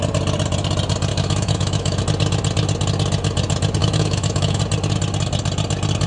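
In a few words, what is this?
outboard motor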